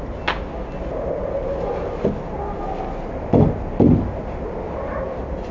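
Two sharp knocks about half a second apart, with a couple of lighter clicks before them, as a semicircular wooden arch form is handled on a metal-topped worktable.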